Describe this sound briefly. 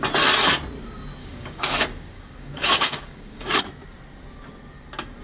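Wooden snooker cue blank rasping as it is pushed through the guide rings and cutter of a rounding machine.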